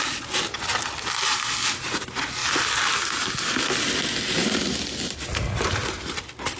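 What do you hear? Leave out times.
Laminated polyethylene backing layers of an eSAPI armor plate being peeled and torn apart by hand. There are separate sharp rips with crinkling.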